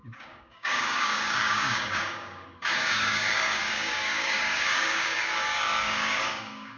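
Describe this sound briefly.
Power drill run in three bursts by installers fitting sprinkler lines overhead.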